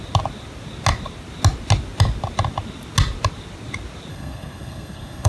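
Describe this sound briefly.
Seal-carving knife cutting into the face of a stone seal: sharp, irregular clicks, sometimes several in quick succession, as the blade chips out the stone.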